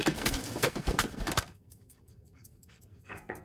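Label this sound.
dog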